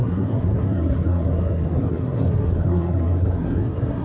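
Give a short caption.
Steady engine drone and tyre-on-road noise of a vehicle cruising along a highway, heard from inside it.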